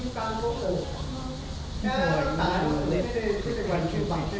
Paper Dome, 桃米里 Puli Township - Press conference
Old people introduce traditional fishing tools, Cicadas sound, Traffic sound